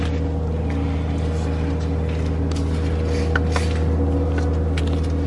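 Steady low hum with several fixed pitches, overlaid by a few faint clicks and taps from the tensioner bar and the drive belt being worked onto the pulleys.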